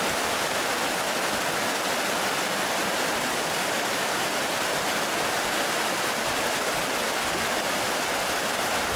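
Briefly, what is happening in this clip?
Steady rush of a mountain stream cascading over rocks.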